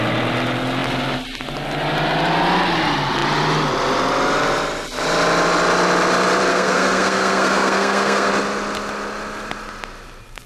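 A stereo vinyl LP of 1967 budget TV-theme recordings playing: a buzzing, engine-like tone glides slowly upward in pitch over a steady low note, swelling louder, then dies away about eight and a half seconds in. Record surface crackle and clicks are left near the end.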